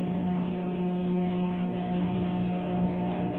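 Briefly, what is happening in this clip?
A steady electrical hum with several overtones over a faint hiss, unchanging throughout.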